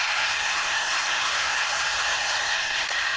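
Battery-operated Charley Weaver Bartender tin toy running, its small electric motor and gear mechanism whirring steadily as it lifts the glass to its mouth. A single sharp click a little over two and a half seconds in.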